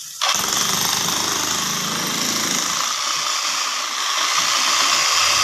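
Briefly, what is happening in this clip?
Corded electric demolition hammer chiselling into hard adobe ground, running steadily with a dense rattling hammer noise.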